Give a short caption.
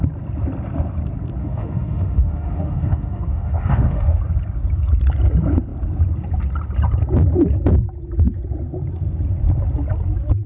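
Muffled low rumble and sloshing of water heard through a submerged camera.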